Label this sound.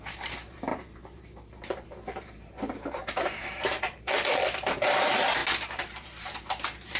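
food packaging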